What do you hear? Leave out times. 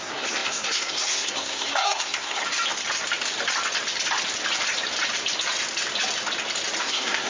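A batch of eggs frying in hot oil in a wok: a steady, loud sizzle with dense crackling.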